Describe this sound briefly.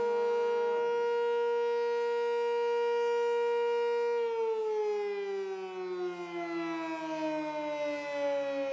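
Fire station siren wailing in two long cycles.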